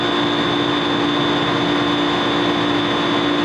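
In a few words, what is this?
machine drone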